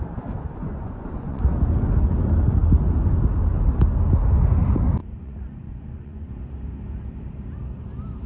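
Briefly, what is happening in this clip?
Outdoor ambience in several cut-together shots.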